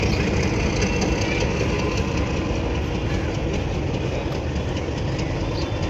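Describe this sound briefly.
A steady low mechanical drone, like an engine running, holding even throughout.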